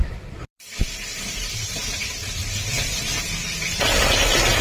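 Hot oil sizzling in a kadai, a steady hiss that jumps louder with crackling about four seconds in.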